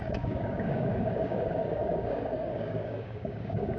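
Muffled underwater rumble picked up by a camera on a night dive, with a couple of faint clicks.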